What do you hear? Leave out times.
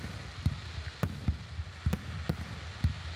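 Aerial fireworks display.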